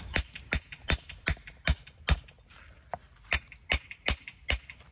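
Walling hammer striking a stone held on a larger stone. Twelve sharp metal-on-stone blows come at about two and a half a second, in two runs with a short pause a little before the middle: a stone being trimmed to shape for the wall.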